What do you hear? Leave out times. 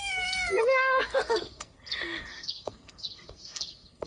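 Domestic tabby cat meowing.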